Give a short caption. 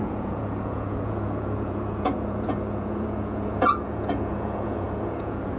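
Steady low machine hum, with a few light knocks and clicks.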